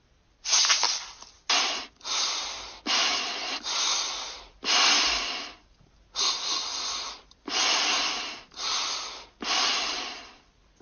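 Loud heavy breathing, about ten hissing breaths in and out in quick succession, starting about half a second in and ending with a short gasp.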